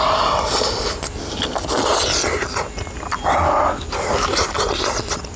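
A person chewing and biting into a mouthful of salted grilled eggplant, close to the microphone. The chewing comes in several short spells with small clicks, the loudest about one and a half seconds in.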